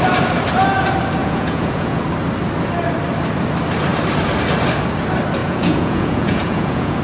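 Dnepropress P152 800-tonne open-die forging press at work on a red-hot billet: a loud, steady machine drone with a few sharp metallic clatters, the longest about four to five seconds in.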